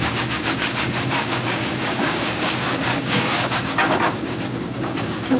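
A cloth wiping the outside of a refrigerator door: a quick swishing rub of rapid back-and-forth strokes, easing off near the end.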